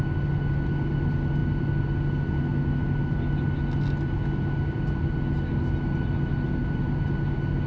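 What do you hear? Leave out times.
Steady cabin drone inside a Boeing 737-800 standing on the ground, with its engines idling: a constant low hum with a few steady tones above it, unchanging throughout.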